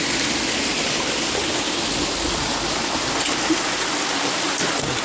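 A small forest waterfall and stream rushing steadily, with a few light clicks near the end.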